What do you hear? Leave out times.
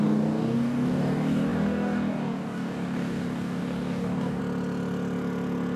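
Small engine running steadily with an even hum.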